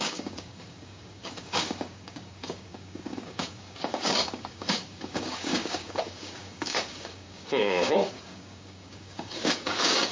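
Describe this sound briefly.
Knife blade slicing through packing tape and cardboard along the seams of a shipping box: irregular scrapes, rasps and small taps as the blade is sawed and pried along.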